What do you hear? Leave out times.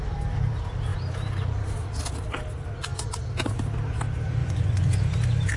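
Hands working potting soil in a plastic flower pot and pressing a small melon into it: a scratchy rustling of soil with a few sharp clicks and knocks.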